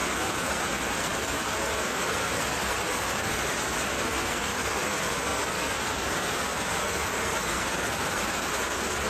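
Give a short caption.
Steady rain falling on tropical foliage and garden ground, an even, unbroken hiss that holds the same level throughout.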